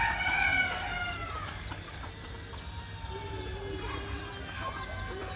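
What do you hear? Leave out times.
Chickens calling.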